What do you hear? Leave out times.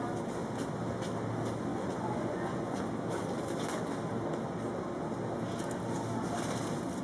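Steady supermarket background hum from the open chilled display shelves.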